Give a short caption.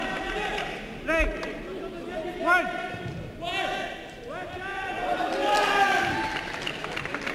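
Players and coaches shouting across an indoor minifootball pitch, with a few short thumps of the ball being played.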